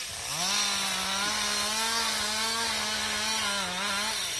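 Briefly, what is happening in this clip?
Two-stroke chainsaw ticking over at idle.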